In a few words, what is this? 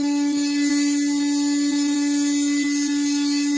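hum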